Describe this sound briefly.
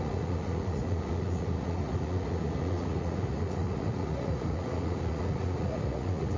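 Steady cabin noise of an Airbus A320 in flight on descent, heard from a window seat over the wing engine: an even, low jet engine and airflow rumble with faint steady whine tones.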